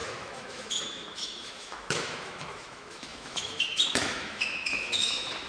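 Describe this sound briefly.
Handball play on an indoor court: the ball knocking on the floor and into hands as it is bounced and passed, with short high squeaks of sports shoes on the court floor.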